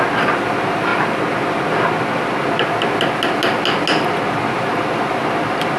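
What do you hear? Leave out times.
A spoon stirring a thin marinade in a wooden mortar.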